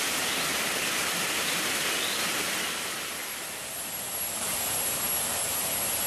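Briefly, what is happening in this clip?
Shallow stream running over rocks: a steady rushing of water, with short high chirps now and then.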